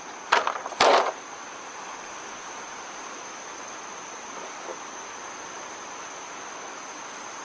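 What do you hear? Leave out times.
Steady high-pitched drone of insects throughout.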